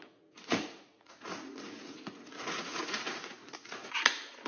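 Packaging being unpacked by hand: a plastic mailer bag and cardboard boxes rustling and crinkling, with a few short knocks, the loudest near the end.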